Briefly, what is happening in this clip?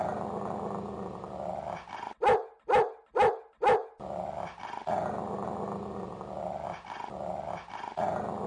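A dog growling and snarling.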